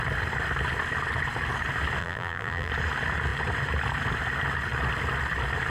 Sound effects > Objects / House appliances
A looping version of a recent hydrophone recording requested by a fellow member.
bathrrom, hydrophome, sink, tap, water